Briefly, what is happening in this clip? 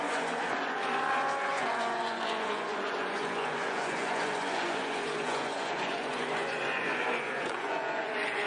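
Several GT race cars running down the straight, their engine notes overlapping, each rising in pitch and dropping as the cars accelerate and change gear.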